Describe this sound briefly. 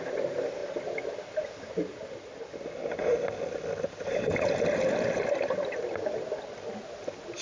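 A scuba diver breathing through a regulator underwater.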